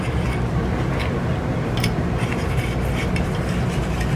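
Small clicks and light rubbing as a camera rangefinder assembly is handled and wiped with lens-cleaning tissue, over a steady low hum.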